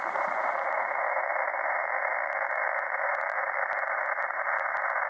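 A steady hiss of static, like an untuned radio, held in the middle range, with faint scattered ticks over it.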